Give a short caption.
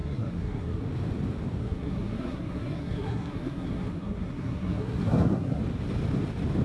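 Wind rushing and buffeting over a helmet-mounted microphone while riding a scooter at road speed.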